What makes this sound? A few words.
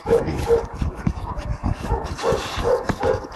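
dog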